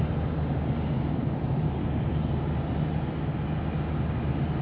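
Diesel locomotive of a passenger train running right below, a steady low engine hum over a constant rumbling noise.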